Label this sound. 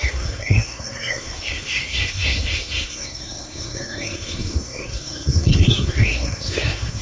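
birds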